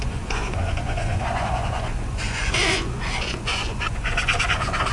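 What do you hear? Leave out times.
Felt-tip marker nibs scratching across dot-grid journal paper as strokes are coloured in, coming in several short bursts of scratchy strokes with brief pauses between.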